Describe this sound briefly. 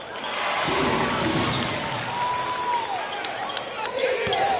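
Live gym sound of a high school basketball game: many crowd voices calling and shouting, ringing in a large hall, with the ball bouncing on the hardwood floor and scattered sharp knocks.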